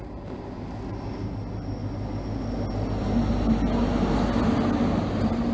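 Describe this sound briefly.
Class 43 HST power car's diesel engine and the train's wheels on the rails, growing steadily louder as the train runs into the platform.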